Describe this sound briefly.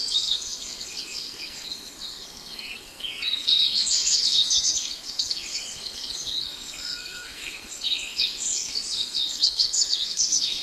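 A chorus of small birds chirping and twittering.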